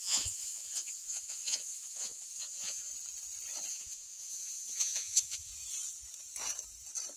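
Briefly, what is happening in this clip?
Dry, ripe wheat stalks rustling and snapping as they are grabbed and cut by hand, an irregular run of short crisp crackles and swishes.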